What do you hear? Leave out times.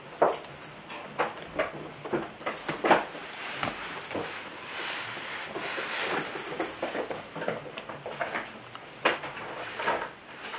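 Kittens meowing while they play, with scattered knocks and scuffling on the cat tree.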